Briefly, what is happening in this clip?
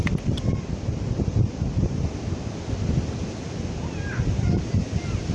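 Wind buffeting the microphone in gusts, a low rumbling noise that rises and falls.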